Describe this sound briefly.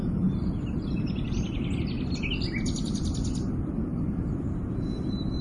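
Several wild birds singing and calling, with many short chirps and trills overlapping.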